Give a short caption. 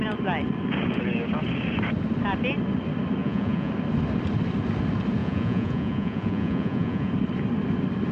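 Steady low rumble of the Soyuz rocket's engines climbing away, heard from far off on the ground.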